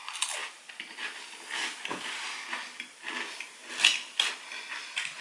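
Chewing a crumbly MRE cracker spread with cheese: irregular, crisp crunches, with the sharpest crunches about two-thirds of half a second in and around three and a half seconds in.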